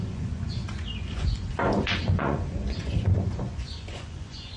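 A pool cue strikes the cue ball with a sharp click a little under two seconds in, followed by a few more clicks as the billiard balls knock into each other and the table over the next second and a half.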